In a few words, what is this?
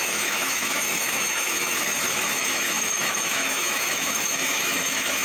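power drill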